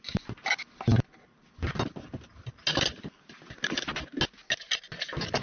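Small wooden parts being handled and fitted at a workbench: irregular light taps, knocks and short scrapes of wood on wood, with one firmer knock a little over half a second in.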